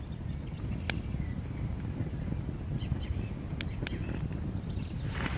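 Wood fire of a Swedish log torch and campfire burning and crackling, with a few sharp pops about one and three and a half seconds in over a low steady rumble. A hissing swell builds near the end.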